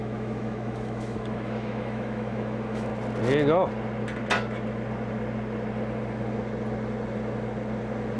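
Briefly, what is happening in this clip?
TIG welding machine giving a steady low electrical hum, both while the arc is lit and after it goes out.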